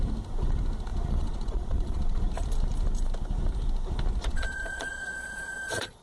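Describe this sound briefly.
Corsa C's 1.0-litre Z10XE three-cylinder engine idling at about 1000 rpm.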